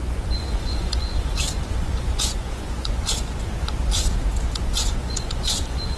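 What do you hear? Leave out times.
Knife scraped down a ferrocerium rod to throw sparks.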